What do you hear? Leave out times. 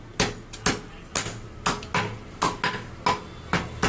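Two heavy cleavers chopping goat meat and bone on a wooden log chopping block.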